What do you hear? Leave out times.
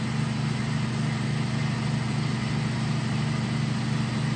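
Belt-driven screw-type peanut grinding machine running steadily while grinding peanuts, a constant low mechanical drone.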